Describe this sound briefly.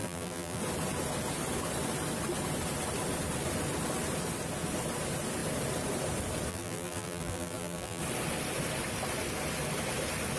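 Steady rush of a thin waterfall spilling down a steep rock face and splashing on the rocks below.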